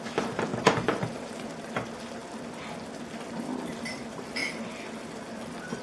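Pork chops and onions simmering in a soy-sauce broth in a frying pan, with a few sharp clicks of a utensil against the pan in the first second or so and one more about two seconds in.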